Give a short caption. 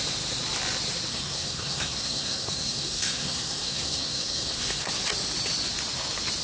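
Steady high-pitched insect drone.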